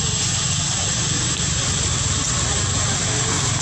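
Steady outdoor background noise: a low rumble with a thin, steady high-pitched tone above it, growing slightly louder near the end.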